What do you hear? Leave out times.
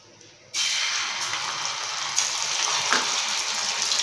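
Bread slices topped with beaten egg sizzling in oil on a flat griddle (tawa), with a few knocks and scrapes of a steel spoon and spatula.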